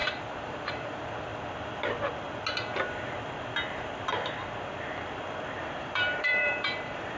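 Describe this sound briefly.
A metal spoon stirring chicken in yogurt in an aluminium pot, clinking and scraping against the pot's sides at irregular moments.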